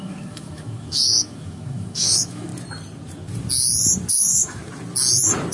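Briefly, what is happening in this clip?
Fledgling pied bushchat calling.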